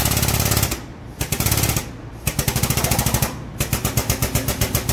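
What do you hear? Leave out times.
Pneumatic air hammer rattling in four bursts of rapid blows against a drive shaft held in a shop press, driving off a bearing stuck on the shaft under about 20 tons of press load.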